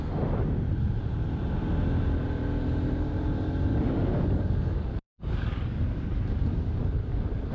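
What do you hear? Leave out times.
Sport motorcycle riding along a road: its engine running under steady throttle, heavily mixed with wind noise on the microphone.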